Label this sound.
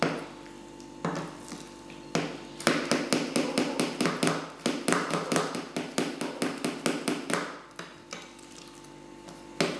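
spoon in bowl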